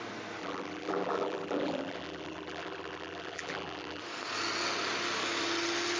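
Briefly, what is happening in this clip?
Sennebogen 840 scrap material handler running steadily as it swings its grapple, a machine drone with a held tone.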